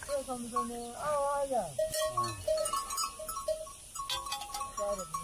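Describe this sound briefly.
Cattle and buffalo neck bells clanking irregularly as the animals graze.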